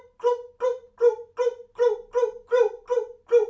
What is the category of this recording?
Sound effects > Human sounds and actions